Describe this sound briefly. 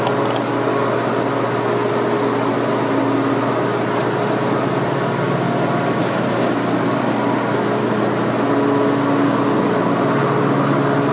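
Steady mechanical room hum, an even drone carrying a few low steady tones.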